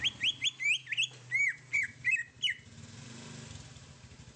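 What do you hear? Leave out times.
Cucak ijo (a leafbird) singing in four bouts, each a quick run of sharp notes falling in pitch and ending in a short chatter.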